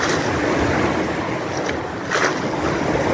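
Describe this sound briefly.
Wave-pool water churning and sloshing with the artificial waves running, with splashes as a man wades and splashes through the water.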